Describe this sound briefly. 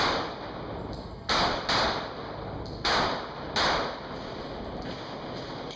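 Six pistol shots ringing off the walls of an indoor range.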